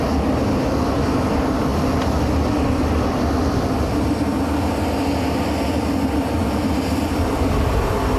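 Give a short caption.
Aircraft turbine engine running steadily: a constant drone with a faint steady whine.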